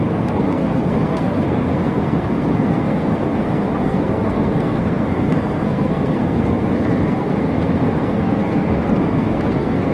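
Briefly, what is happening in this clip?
Steady rush of engine and airflow noise inside the cabin of an Airbus A320 airliner on final approach, heard from a window seat behind the wing.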